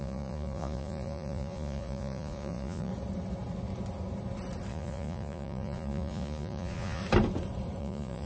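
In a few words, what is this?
spatula and pot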